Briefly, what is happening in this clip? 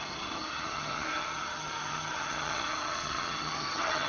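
E-sky Belt-CP electric radio-controlled helicopter in flight: a steady high motor and gear whine over the whir of its rotor blades.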